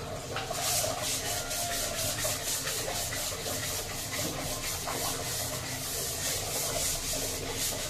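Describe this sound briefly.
Scrubbing bathroom tiles by hand: a steady run of quick scratchy rubbing strokes, with a brief lull now and then.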